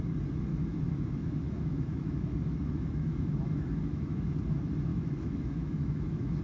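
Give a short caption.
Steady low rumble of a Boeing 737-900ER's cabin in flight: the CFM56-7B engines and airflow over the fuselage, heard from a seat behind the wing.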